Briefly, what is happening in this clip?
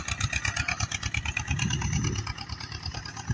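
Small engine of a homemade mini tractor running steadily under load as it pulls a plough through stubble, with an even, fast engine beat.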